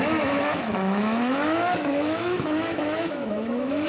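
Turbocharged Toyota Supra engine revving hard while drifting, its pitch swinging up and down about three times. Tyres squeal under it.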